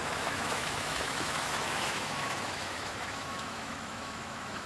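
Holden Commodore station wagon driving slowly past and pulling into a parking bay: tyre and engine noise that swells as it passes about two seconds in, then eases off as it stops.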